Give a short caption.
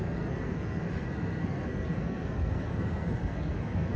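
Steady low outdoor city rumble of distant traffic over the river, with a faint steady high tone.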